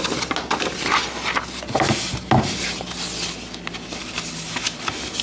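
Sheets of paper rustling as they are handled, with irregular sharp clicks and crackles. The two sharpest come between one and a half and two and a half seconds in, then the rustle dies down to a faint hiss.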